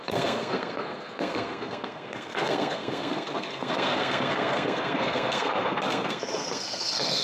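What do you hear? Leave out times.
Fireworks and firecrackers going off all around: a constant crackle with many sharp bangs in quick succession.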